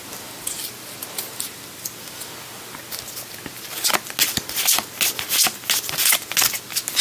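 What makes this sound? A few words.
foil wrapper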